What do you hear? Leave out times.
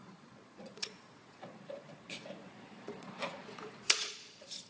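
Light clicks and knocks as a caulking gun is worked to run sealant around a downpipe pop in a metal gutter.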